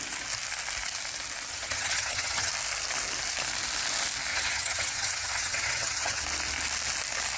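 Ribeye steaks with pats of butter sizzling on a hot flat-top griddle: a steady frying hiss dotted with small crackles, a little louder from about one and a half seconds in.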